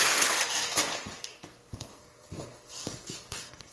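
Brown kraft packing paper crinkling as it is pulled out of a cardboard box, loudest in the first second, then fading into scattered light rustles and taps.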